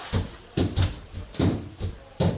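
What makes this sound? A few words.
knocking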